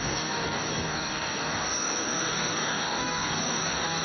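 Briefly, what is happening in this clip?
Electric motor and propeller of a Hubsan Spyhawk model plane whining steadily in flight, with wind rush, heard from a camera mounted on the plane.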